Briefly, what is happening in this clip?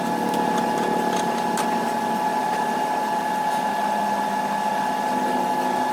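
MIG welder working on a rusted steel wheel arch: a steady buzzing crackle over a constant high hum.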